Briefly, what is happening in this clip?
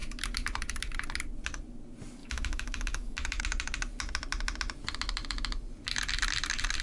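Typing test on an OwLab Mr Suit mechanical keyboard built with lubed Zaku switches, a POM plate, GMK keycaps and no foam inside: a steady flurry of key clacks.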